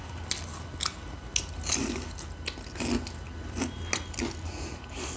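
Crunching and chewing of chatpate, a dry mix of crisp Wai Wai noodles and puffed rice, close to the microphone: a string of short, irregular crunches, about two a second.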